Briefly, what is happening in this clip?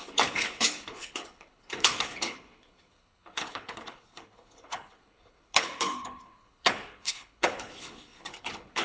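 Clatter of the plastic-and-metal top cover of an Océ PlotWave 300 wide-format scanner being handled, lifted and shut: repeated irregular knocks and rattles.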